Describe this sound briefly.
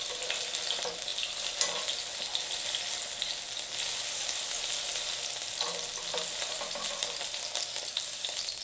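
Poplar fieldcap mushrooms frying in hot cooking oil in a nonstick pan, topped with grated cheese melting: a steady sizzle with fine crackling spits.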